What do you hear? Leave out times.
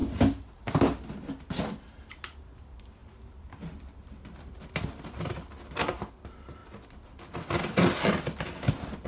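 Cardboard boxes and foam packing peanuts being handled, with scattered sharp knocks.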